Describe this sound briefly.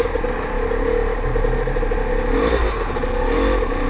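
Dirt bike engine running as the bike is ridden along a rough trail, its pitch rising and falling with the throttle. Knocks and rattles from the bike come through at intervals as it goes over bumps.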